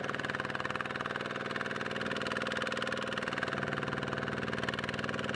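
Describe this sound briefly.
Kubota RT155 walking tractor's single-cylinder diesel engine running steadily under load, hauling a trailer of rice sacks through mud.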